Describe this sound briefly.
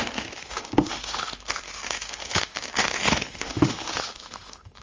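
Foil wrappers of Panini Prizm trading-card packs crinkling and tearing as packs are opened.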